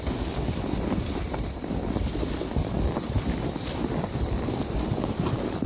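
Horses' hooves walking on a rocky dirt trail: an irregular clip-clop of knocks, with one sharper knock near the end.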